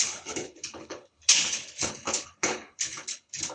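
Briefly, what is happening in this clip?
Irregular clicking, tapping and rattling of wires and a hand tool being worked inside a sheet-metal fluorescent light fixture on the ceiling, with a few brief high squeaks.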